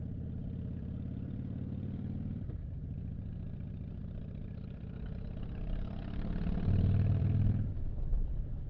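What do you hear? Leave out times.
2007 Harley-Davidson Dyna Street Bob's Twin Cam 96 V-twin running as the bike rides along.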